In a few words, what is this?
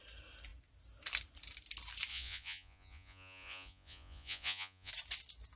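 cellophane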